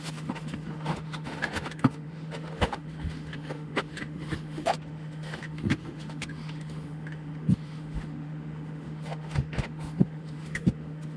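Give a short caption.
Hands unpacking and setting out a set of four RC tire scale pads: scattered clicks and taps with bursts of rustling plastic wrap and cardboard, over a steady faint hum.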